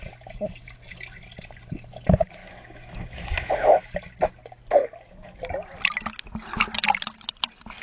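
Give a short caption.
Pool water heard underwater through a submerged camera housing: muffled gurgling bubbles and sloshing over a steady low hum.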